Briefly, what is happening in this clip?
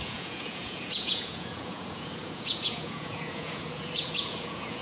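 Small birds chirping.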